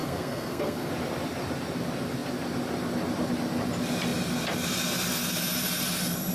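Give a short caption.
Cab ride in a Class 05 diesel shunter: the diesel engine runs with a steady low hum under rattling wheel-and-rail noise as the locomotive moves.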